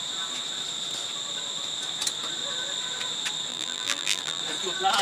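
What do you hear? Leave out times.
Steady high-pitched drone of insects throughout.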